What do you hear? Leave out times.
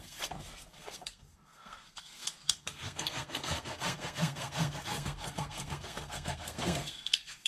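A hand roller and a hand pressing a foil-faced bitumen sound-deadening sheet onto a plastic sewer pipe: continuous irregular rubbing, scraping and crinkling of the foil.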